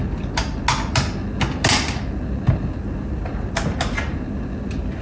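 Scattered sharp clicks and light knocks of hard plastic being handled: PlayStation game cases, a controller and a PSone console taken from a drawer, and a cable plugged into the console. The loudest knock comes about two seconds in.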